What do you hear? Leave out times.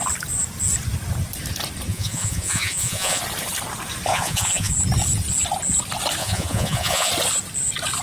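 Hands groping through shallow muddy water and mud, making small irregular splashes, sloshes and drips while feeling for fish.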